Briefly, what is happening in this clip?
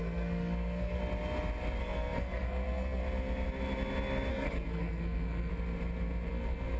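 Porsche 911 GT3 Cup car's flat-six engine heard from inside the cockpit at racing speed.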